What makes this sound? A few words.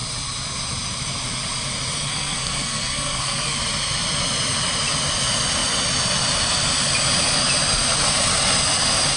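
steam locomotive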